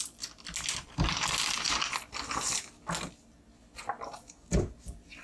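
Clear plastic bag crinkling and rustling as a decal sheet and an instruction manual are handled inside it, with two dull knocks along the way.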